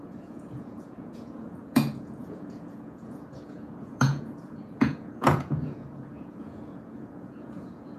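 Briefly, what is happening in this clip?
A metal fork clinking against a glass bowl in about a dozen irregular sharp strikes as a chicken salad is stirred.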